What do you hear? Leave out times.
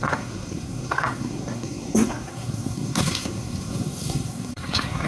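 Water boiling in a steel pot.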